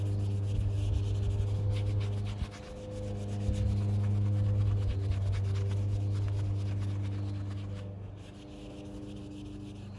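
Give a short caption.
Cloth rubbing metal polish into the machined face of an original 1976–79 C3 Corvette aluminum wheel, a steady scratchy scrubbing as the polish turns black with lifted oxidation.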